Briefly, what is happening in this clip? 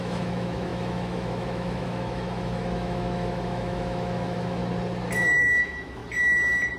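LG microwave oven, converted into a UV resin-curing chamber, running with a steady electrical hum.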